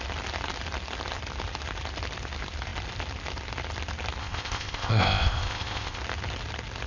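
Steady rain falling on a wet concrete pier, an even hiss dotted with small raindrop taps. About four and a half seconds in, a man makes one short voiced sound that falls in pitch.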